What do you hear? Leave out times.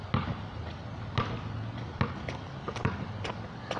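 A basketball dribbled on asphalt.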